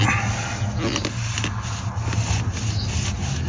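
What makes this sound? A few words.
oil filter wrench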